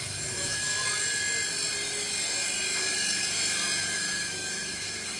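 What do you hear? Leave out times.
An engine running steadily with a rapid fluttering pulse and a low hum.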